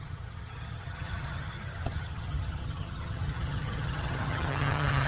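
A heavy vehicle approaching, its deep rumble and road or track noise growing steadily louder and loudest near the end, with a single sharp click about two seconds in.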